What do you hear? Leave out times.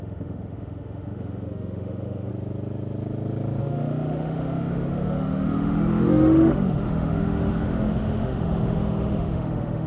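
Kawasaki Z650's parallel-twin engine through a Leo Vince EVO carbon exhaust, heard from the rider's seat. Its revs fall steadily as the bike slows for a bend.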